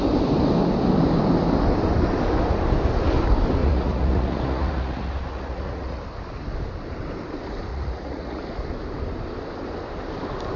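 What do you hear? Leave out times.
Ocean surf breaking and washing up over a rocky beach, with wind buffeting the microphone.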